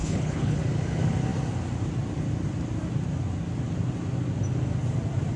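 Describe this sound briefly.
Steady low rumble of a motor vehicle engine idling, unchanging throughout.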